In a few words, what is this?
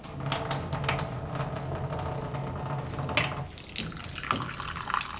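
water tap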